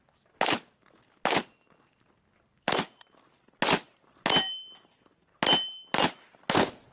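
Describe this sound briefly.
Semi-automatic .223 AR-style rifle firing about twenty shots in quick strings.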